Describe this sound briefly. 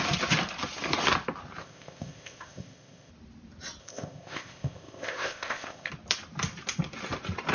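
Rustling and crinkling of cage fleece and bedding, with scattered clicks, in two stretches while a guinea pig is handled in its cage.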